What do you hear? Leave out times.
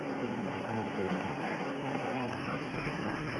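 Jet engines of a Boeing 737-700 airliner on landing approach: a steady rushing noise with a thin, even whine.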